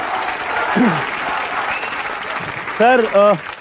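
Studio audience applauding, the clapping thinning out over about three seconds. A brief vocal sound comes about a second in, and a man's voice starts speaking near the end.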